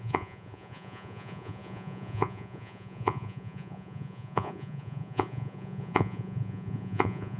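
Kitchen knife chopping a red onion on a thick round wooden chopping block: sharp knocks of the blade on the wood, roughly one a second and unevenly spaced, over a low steady hum.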